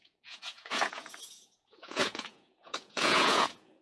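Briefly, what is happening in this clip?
Fabric wall of a pop-up ice fishing shelter rustling and crinkling as it is handled, in irregular bursts.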